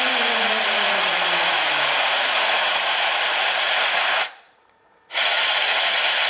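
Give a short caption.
Compressed air hissing through a home-made Tesla turbine with a CD-disc rotor.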